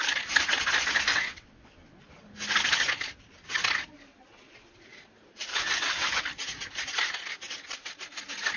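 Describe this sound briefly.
Candle wax rubbed along a wooden slide in repeated scraping strokes, waxing the slingshot's sliding barrel so that it moves smoothly.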